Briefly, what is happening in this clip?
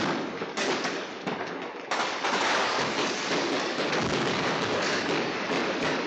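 Many fireworks and firecrackers going off all over a city at once: a loud, unbroken crackle of overlapping bangs and pops with hardly a gap.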